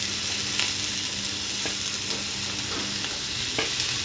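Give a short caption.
Chopped tomato pieces sizzling in hot oil in a nonstick frying pan as they are pushed in off a wooden chopping board and stirred with a wooden spatula, with a few sharp clicks.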